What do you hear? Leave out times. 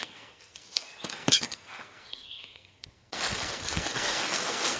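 A few sharp handling clicks.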